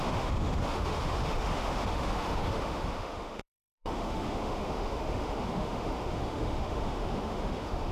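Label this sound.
waterfall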